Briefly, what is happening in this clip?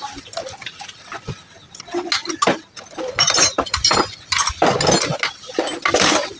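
Scattered light metallic clicks and clinks of parts being handled and fitted inside the open crankcase of a small single-cylinder engine during assembly.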